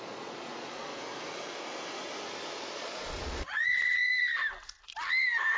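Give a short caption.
A steady hiss.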